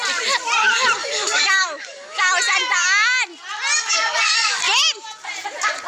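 Children shouting and shrieking excitedly, several high voices overlapping in loud bursts, the loudest stretch about halfway through.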